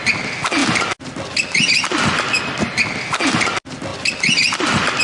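Badminton doubles rally on an indoor court: sharp racket strikes on the shuttlecock and high squeaks of players' shoes on the court surface, over a steady arena hum. The sound drops out briefly about every three seconds.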